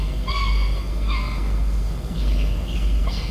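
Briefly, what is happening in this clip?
Peregrine falcon chicks begging.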